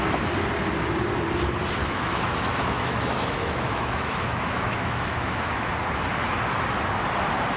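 Steady roadway traffic noise from cars passing on a multi-lane road, cutting in abruptly a moment in.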